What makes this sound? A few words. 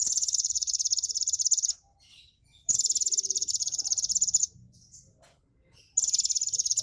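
sunbird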